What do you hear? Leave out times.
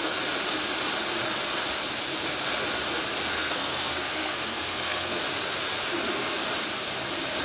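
MIG welding arc running a continuous weld along a steel I-beam, a steady hiss that carries on without a break.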